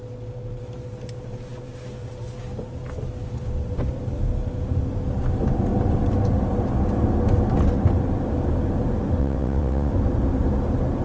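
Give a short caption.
Road and tyre noise inside a moving Waymo self-driving minivan.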